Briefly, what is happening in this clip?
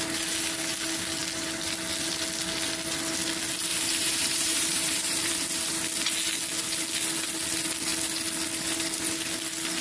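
Beef and bell-pepper kebabs sizzling steadily on a ridged grill pan, under a constant hum.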